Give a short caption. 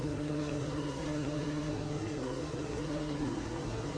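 Onboard engine sound of a Seven-style race car at speed on track, its note climbing slowly through a long full-throttle pull.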